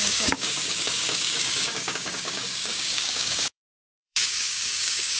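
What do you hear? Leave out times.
Pepper-crusted bear burger patties sizzling in a frying pan on high heat, a steady loud hiss of frying meat.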